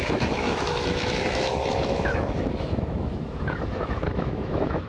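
Jaguar F-Type R Coupe's supercharged V8 running hard as the car drives past on a race track, its note rising slightly over the first couple of seconds and then fading.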